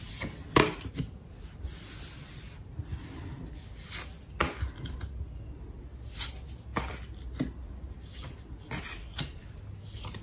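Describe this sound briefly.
Tarot cards being dealt and laid down one at a time on a tabletop: faint, irregular taps and short slides of card stock.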